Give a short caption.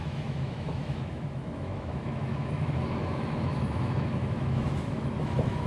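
Cummins ISL9 diesel and ZF Ecolife automatic of a NABI 40-ft transit bus, heard from on board while driving: a steady low drone.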